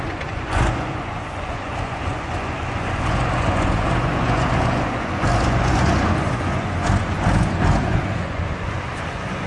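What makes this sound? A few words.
vehicle engine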